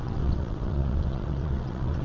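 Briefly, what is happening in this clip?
Wind buffeting the microphone and water washing past a fishing kayak under way, with the low steady hum of its electric trolling motor.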